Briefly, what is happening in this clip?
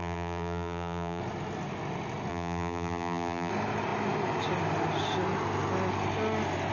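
Caterpillar hydraulic excavator's diesel engine running steadily while the machine digs and swings.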